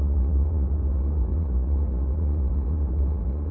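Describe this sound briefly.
Car driving along a road.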